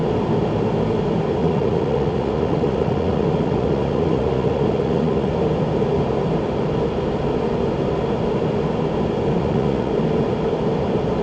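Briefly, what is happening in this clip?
Steady road noise inside a car's cabin at speed, as picked up by a windscreen dashcam, growing slightly louder as the car speeds up from about 60 to 80 km/h.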